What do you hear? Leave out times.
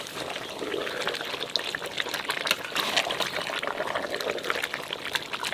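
Large pot of mutton curry bubbling and popping with many small crackles.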